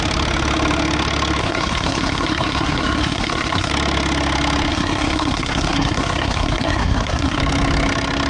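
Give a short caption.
Allis-Chalmers Model A tractor's four-cylinder engine running steadily under load as it pulls a weight-transfer sled slowly down the track, its note even throughout.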